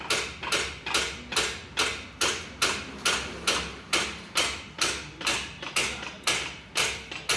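Large hand-spun potter's wheel being driven round with a stick, giving a steady train of sharp clacks, about two and a half a second.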